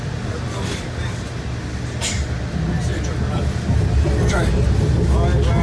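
Low, steady rumble of a moving passenger train heard from inside the coach, its wheels running on the rails, with a few sharp clicks; the rumble grows louder about halfway through.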